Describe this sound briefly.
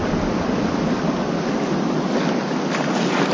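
River rapids rushing: a steady roar of whitewater pouring over rock ledges.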